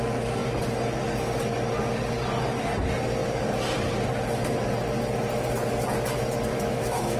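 Steady hum of a kitchen ventilation fan, with a single low thump about two and a half seconds in.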